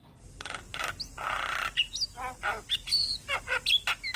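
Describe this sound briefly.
Javan myna singing: long rapid strings of sharp, clicking and chattering notes mixed with whistled calls, in several bursts with short pauses between them.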